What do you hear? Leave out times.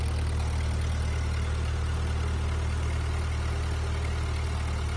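1943 Ford tractor's four-cylinder flathead engine idling steadily.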